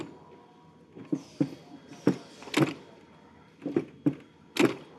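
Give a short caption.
Manual wire cold welding machine clacking as it is operated, its dies pressing copper wire ends together.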